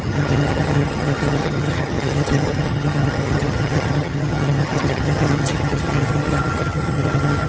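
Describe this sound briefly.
Steady cabin roar of a Boeing 747-400 on approach to land, engine and airflow noise heard from a window seat, with a thin steady whine above it.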